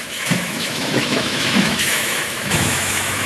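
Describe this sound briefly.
Truck-mounted well-drilling rig turning its auger into sandy ground.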